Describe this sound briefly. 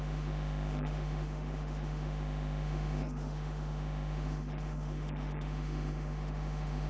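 Loud, steady electrical mains hum with a buzz, unchanging throughout. It is a fault in the audio recording rather than a sound in the room, and it covers the track.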